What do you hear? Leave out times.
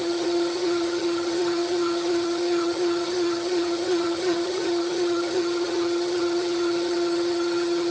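Countertop blender blending a thick date dressing.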